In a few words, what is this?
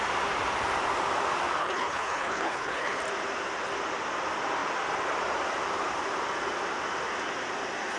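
jet airliner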